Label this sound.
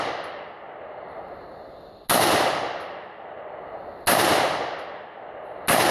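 rifle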